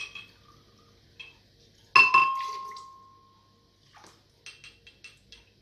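A small glass measuring cup clinking against a glass blender jar while pisco is poured. A single loud, ringing clink comes about two seconds in, with lighter clicks before it and a quick run of small taps near the end.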